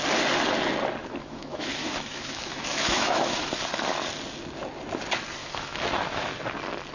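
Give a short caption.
A wet sponge soaked with soapy cleaning solution being squeezed by hand again and again.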